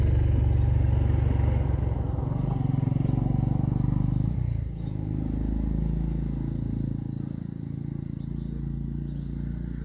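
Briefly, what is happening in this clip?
A motor vehicle passing on the road.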